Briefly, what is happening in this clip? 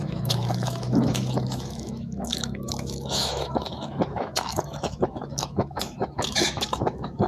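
Close-up chewing of fried fish and rice eaten by hand.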